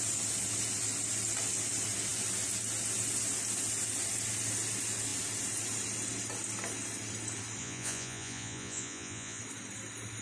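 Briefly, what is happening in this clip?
Stuffed pastries frying in hot oil in a pan.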